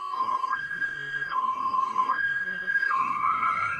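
Car alarm sounding, set off as the car is being washed: a two-tone hi-lo siren switching pitch about every three-quarters of a second, then about three seconds in changing to a rising whoop.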